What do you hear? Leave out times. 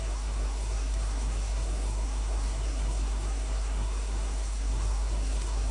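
Computer mouse clicks, faint and spread out.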